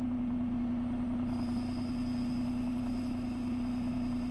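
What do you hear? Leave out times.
A steady, loud underwater motor hum on one unchanging low pitch.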